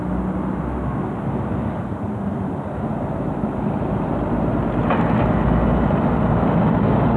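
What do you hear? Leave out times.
Road traffic.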